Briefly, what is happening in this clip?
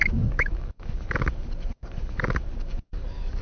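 Capybara calling.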